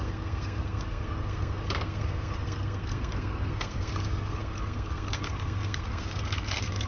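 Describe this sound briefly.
Steady low rumble of a passenger train running, heard from inside the carriage, with scattered light clicks and crackles over it.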